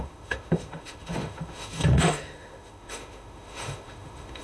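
Pieces of wood being handled and set down on a workbench: a few light taps and knocks, with one louder wooden knock about two seconds in.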